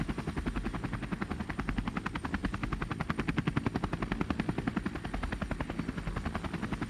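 A machine's steady, rapid chopping pulse, about ten beats a second, even in speed and strength throughout.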